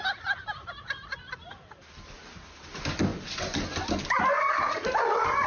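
A dog barking and yelping, louder and more continuous from about four seconds in, with a person's voice mixed in.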